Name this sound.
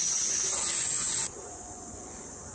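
cicada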